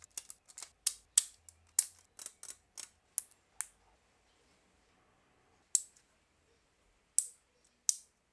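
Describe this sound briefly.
Parts of a low-profile mechanical keyboard being handled and fitted together.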